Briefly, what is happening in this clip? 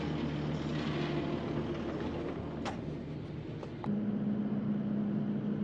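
Diesel engine of a Kubota SVL75 compact track loader running with a steady hum.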